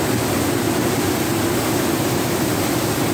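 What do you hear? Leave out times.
River in flood rushing and churning beneath a footbridge: a loud, steady rush of floodwater that does not let up.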